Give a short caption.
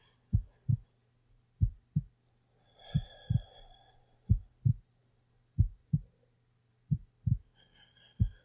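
Heartbeat, a slow steady lub-dub of soft low double thumps, under slow quiet breathing.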